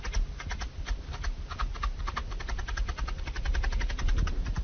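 Rapid, irregular clicking of a felting needle punching into wool roving over a foam mat, many small pokes in close succession.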